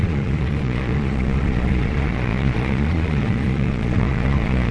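Landing craft's engine running steadily as the boat moves along the river: a low, even drone that does not change.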